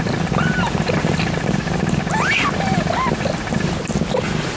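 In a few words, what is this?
cat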